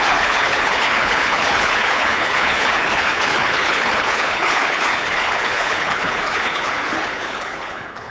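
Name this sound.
applause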